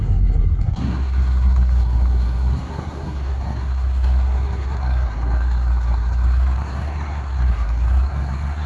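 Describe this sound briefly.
Heavy truck's diesel engine running with a deep rumble that rises and falls.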